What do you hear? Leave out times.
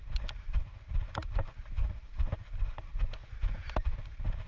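Footsteps and handling noise from a phone carried by someone walking on wet stone paving.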